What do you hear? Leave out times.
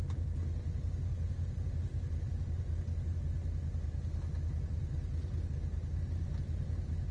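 Kawasaki KVF 750 Brute Force ATV's V-twin engine running steadily at low revs while the quad crawls along a rutted mud trail, with small swells as the throttle is worked.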